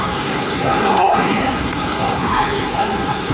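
Indistinct voices of people talking, over steady outdoor background noise.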